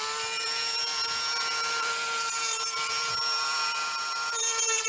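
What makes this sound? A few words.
rotary tool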